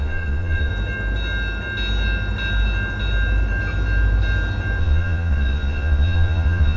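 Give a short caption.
Diesel-electric freight locomotives approaching with a train of tank cars.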